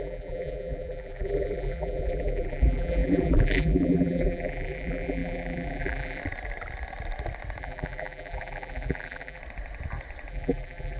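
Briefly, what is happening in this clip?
Underwater sound among a pod of spinner dolphins: a steady rumble and hiss of water.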